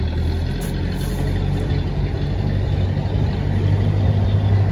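1923 Leyland SG7 bus engine running at a steady low idle, picking up slightly near the end.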